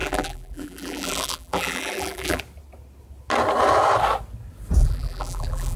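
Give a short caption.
Scraping and rubbing of a clear plastic packaging tray and foam pieces as a model railway coach is lifted out by hand, in several uneven bursts.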